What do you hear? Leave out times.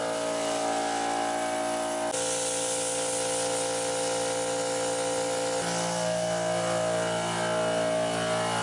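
Air-fed spray gun hissing over a steadily running air compressor while the coating is sprayed on; the drone changes abruptly a few times.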